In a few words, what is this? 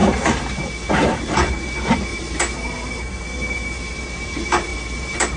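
dialysis machine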